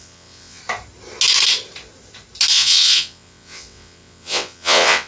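Hand tools clattering on a bare engine block as the connecting-rod cap bolts are undone: a torque wrench and socket worked and set down. About five short rattling clanks, the loudest about one and a half and two and a half seconds in.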